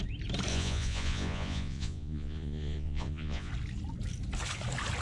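Hooked bass thrashing at the surface beside the boat, splashing in two bursts, about half a second in and again near the end.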